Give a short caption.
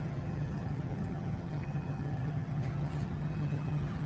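Steady, loud low mechanical hum, with a few faint short meows from a cat over it.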